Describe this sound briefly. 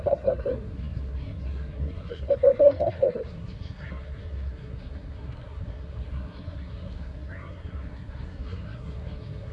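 Laughing doves cooing.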